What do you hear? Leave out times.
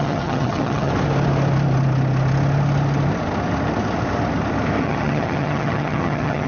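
Crawler bulldozer's diesel engine running steadily.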